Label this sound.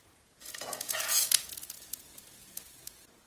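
frying food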